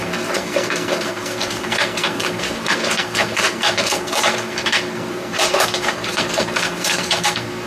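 Screwdriver working screws out of a plastic toy robot's body: a run of light, irregular clicks and ticks, about two a second, as the tip turns in the screw heads and the plastic shell.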